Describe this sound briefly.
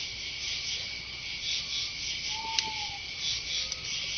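Night-time woodland ambience: a steady chorus of crickets and other insects chirping in pulses, with a few short falling owl hoots. Occasional sharp crackles come from a small campfire.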